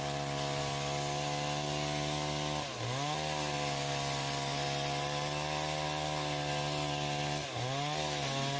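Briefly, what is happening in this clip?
Two-stroke chainsaw running at high throttle and cutting into trembesi (rain tree) wood.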